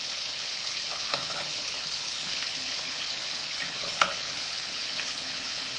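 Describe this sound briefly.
Marinated chicken wings sizzling as they are spooned into a hot frying pan of sautéed onion.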